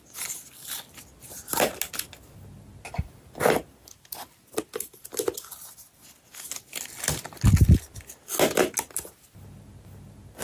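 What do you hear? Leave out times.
Hands handling glossy slime and a hard plastic toy container, making irregular crackles, clicks and small squishes.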